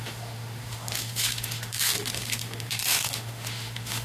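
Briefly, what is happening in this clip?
Hockey card pack wrappers crinkling and tearing as packs are opened and handled, in several short bursts, over a steady low hum.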